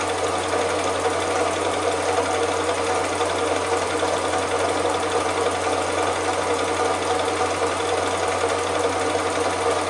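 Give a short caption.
Cine film projector running with a steady mechanical whirr that does not change, the sound of the projector captured when the silent home movie was transferred.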